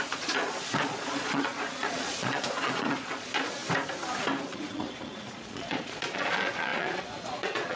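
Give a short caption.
A long metal ladle stirring and scraping through a large metal pot of mutton biryani masala on a wood fire, knocking against the pot again and again.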